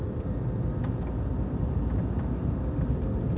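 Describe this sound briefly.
Car driving along a road: a steady engine and tyre rumble with a faint hum over it and a few light clicks.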